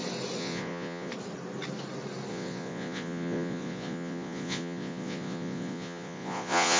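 Handling of metal-framed aviator sunglasses: a few faint small clicks as the frame and temples are moved, then a short scuffing rustle with a sharp tap about six and a half seconds in as the glasses are set down on the surface. A faint steady low hum runs underneath.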